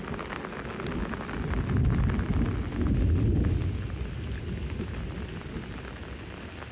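Rainstorm: steady rain with heavy, low rumbling surges about one and a half to three and a half seconds in, easing off toward the end.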